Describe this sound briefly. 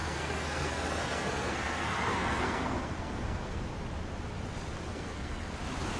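Small surf breaking and washing up a sandy beach.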